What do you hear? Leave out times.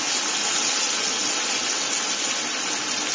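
Cabbage-and-carrot Veg Manchurian balls deep-frying in a wok of hot oil: a steady, even sizzle of bubbling oil.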